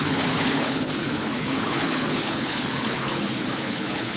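A pack of NASCAR Winston Cup stock cars with V8 engines, all at full throttle together as the field accelerates on a green-flag restart. It is a dense, steady engine noise with a faint rise in pitch.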